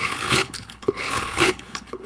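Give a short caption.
Hand carving gouge paring wood.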